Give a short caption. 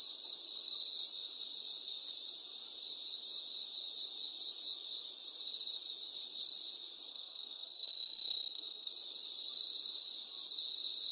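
High-pitched insect chorus.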